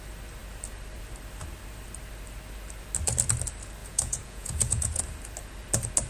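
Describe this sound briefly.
Typing on a computer keyboard: runs of quick keystrokes broken by pauses, over a faint steady low hum.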